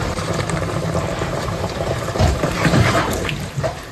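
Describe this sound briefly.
Liquid pouring and sloshing into a pot of simmering beef pulao base.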